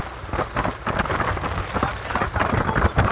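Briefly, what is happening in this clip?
Water splashing and slapping against the hull of a small boat underway, in a dense run of irregular splashes, with wind on the microphone.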